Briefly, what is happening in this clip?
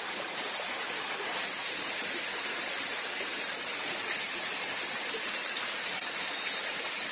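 Shallow rocky mountain stream running.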